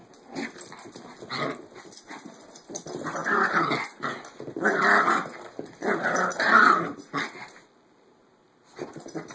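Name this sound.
dog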